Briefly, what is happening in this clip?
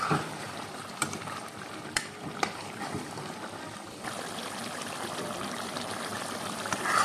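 Chicken curry bubbling and sizzling in a metal kadhai, with a metal spoon stirring and knocking against the side of the pan.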